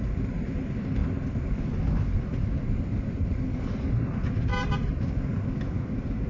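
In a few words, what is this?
horn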